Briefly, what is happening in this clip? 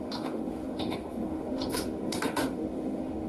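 Typing on a computer keyboard: faint, irregularly spaced key clicks over a steady low background hum.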